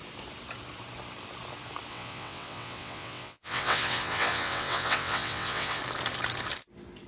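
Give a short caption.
Pretzel-breaded chicken strips deep-frying in hot oil in a wok: a steady sizzle, which turns louder and more crackly.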